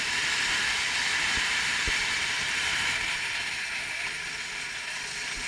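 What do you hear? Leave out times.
390cc four-stroke rental kart engine running at racing speed, heard from on board together with the rush of wind.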